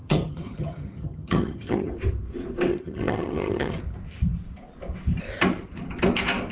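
Steel G-clamps being fitted over a steel plate at a workbench edge and screwed tight: a run of metal clicks, knocks and scrapes, becoming quicker and sharper in the second half.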